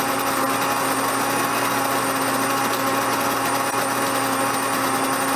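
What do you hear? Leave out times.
Whisper Mill electric grain mill grinding wheat berries into flour: a steady high motor whine.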